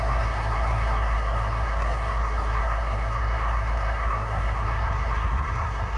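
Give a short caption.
Farm tractor's engine running steadily under load as it pulls a corn seed planter across the field, with a steady whine over the engine note. The sound grows gradually fainter as the tractor moves away.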